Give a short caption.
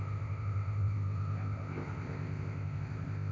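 Can-Am Commander side-by-side's Rotax V-twin engine pulling under throttle, its pitch rising and falling as the throttle opens and eases off, with a few quick swoops down and back up.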